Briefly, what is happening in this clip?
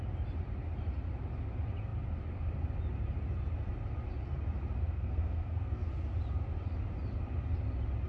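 Low, steady rumble of a train approaching in the distance, slowly growing louder.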